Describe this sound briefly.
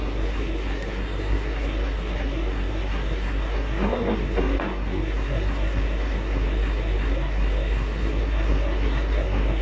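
2023 Ford Mustang GT's 5.0-litre V8 running at idle with a steady low rumble as the car creeps forward at walking pace.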